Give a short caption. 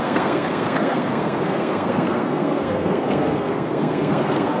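Hong Kong double-decker electric tram running along street rails, heard from inside the upper deck: a steady rumble and rattle of the car on the track, with scattered sharp clicks.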